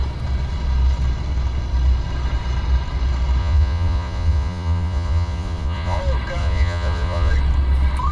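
Wind buffeting a moving microphone, a steady low rumble, with a faint steady whine above it. About six seconds in, a bird sings a short run of quick warbling notes for a couple of seconds.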